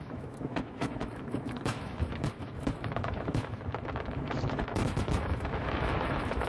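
Fireworks display: sharp shell bursts at irregular intervals, with a quick cluster of bangs about four and a half seconds in, then a denser, rising wash of overlapping crackle and rumble toward the end.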